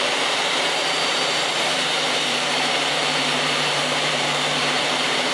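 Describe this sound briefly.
DeWalt table saw switched on.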